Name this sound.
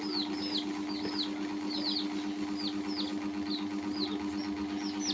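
chick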